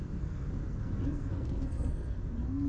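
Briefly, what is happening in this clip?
Daegu Metro Line 3 straddle-type rubber-tyred monorail train running, heard from inside the car: a steady low rumble of the running gear and tyres on the guideway.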